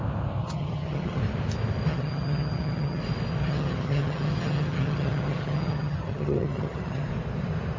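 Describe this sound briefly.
NYC Subway 1 train of R62A cars running past on elevated track, a steady rumble of wheels on rail.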